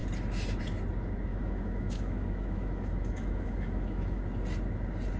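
Steady low hum of a car's running engine and air-conditioning fan inside the cabin, with a few faint clicks and smacks of eating: chewing and chopsticks against a foam takeout container.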